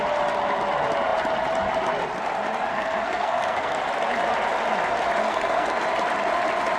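Large arena crowd applauding and cheering, steady throughout.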